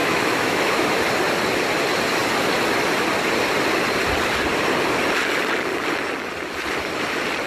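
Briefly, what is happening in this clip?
Pailón del Diablo waterfall heard close up: a loud, steady rush of falling water.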